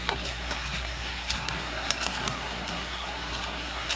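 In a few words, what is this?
plastic cutlery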